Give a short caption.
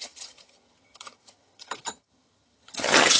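Fingers pressing and squishing floam (clear slime packed with foam beads), giving scattered crackles and pops.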